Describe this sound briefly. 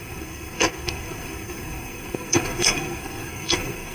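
A kitchen utensil clicking and tapping against cookware as fried rasbhari are lifted out of the oil: a dozen or so irregular sharp clicks.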